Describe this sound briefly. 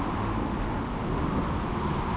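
Street ambience of road traffic passing on a city street, with wind buffeting the microphone: a steady low rumble that swells now and then as vehicles go by.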